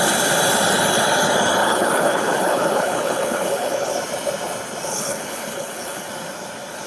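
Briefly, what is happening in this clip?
High-pressure propane wok burner running with a steady rushing noise of gas and flame.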